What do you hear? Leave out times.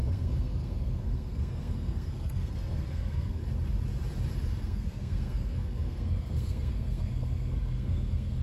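Car engine and road noise heard from inside the cabin while driving.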